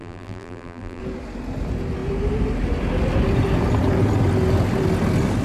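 Tracked sidewalk snow plow (SW4S) running with a steady whining tone over a low engine rumble. It grows louder over the first few seconds as the machine comes close past.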